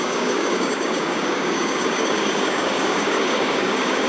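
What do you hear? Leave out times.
Steady outdoor city background: a constant rush of distant traffic.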